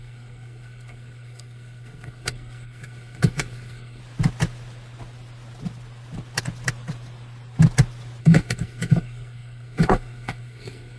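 Scattered computer clicks and taps at irregular intervals, several in quick pairs and the loudest a little past the middle, over a steady low electrical hum on the recording line.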